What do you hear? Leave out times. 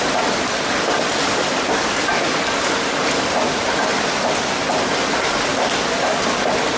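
Steady rain hitting a roof: an even hiss of countless small drop hits.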